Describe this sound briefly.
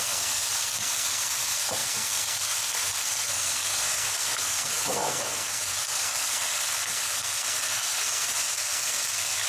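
Courgette strips and greens sizzling steadily in a hot frying pan, with a few soft knocks and scrapes from a wooden spatula stirring them.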